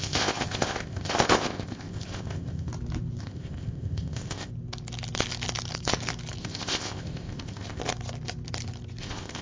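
Foil wrapper of a Topps Finest trading-card pack crinkling and tearing as it is opened by hand, mixed with the slap and riffle of cards being handled. The crinkling comes in uneven flurries, loudest near the start and again about five and a half seconds in, over a steady low hum.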